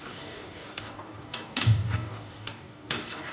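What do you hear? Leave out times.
Wire whisk stirring white sauce in a non-stick pan: continual light scraping and clicking against the pan, with a few louder knocks. The sauce is milk added to a flour-and-ghee roux, stirred steadily so the flour does not form lumps.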